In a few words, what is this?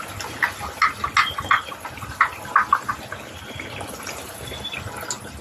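simmering curry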